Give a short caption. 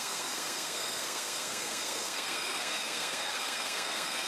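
F-35A Lightning II's Pratt & Whitney F135 turbofan running at idle, kept running while the jet is refuelled: a steady rushing noise with several high whining tones on top. The whine shifts in pitch and strength a few times.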